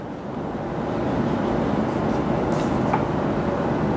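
A steady low rumbling noise that swells about a second in and holds, with a couple of faint clicks near the end.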